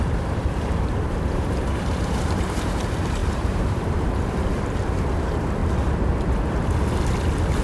Plymouth St, Brooklyn, NY, USA - Brooklyn Bridge Park
Brooklyn Bridge Park.
Sounds of the river mixed with the traffic from the bridge.
14 February, 14:00